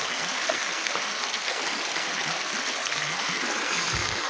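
Muddy floodwater overflowing from a reservoir, rushing steadily over rocks and grass in a shallow channel.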